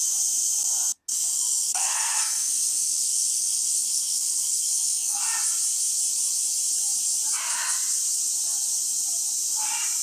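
Steady high-pitched insect chorus with a fine pulsing texture, dropping out for a moment about one and a half seconds in. Short snatches of distant voices come through a few times.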